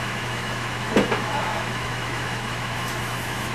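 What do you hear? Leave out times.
Aluminium sheet being worked through a hand-cranked bead roller over a steady low hum, with a few light knocks from the sheet and rollers.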